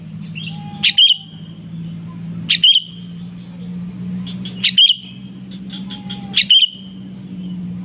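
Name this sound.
bulbul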